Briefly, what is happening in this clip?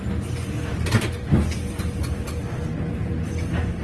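Okayama Electric Tramway streetcar running along street track, heard from inside the car: a steady low running noise with a faint steady whine, broken by several sharp rattles and knocks from the car and track.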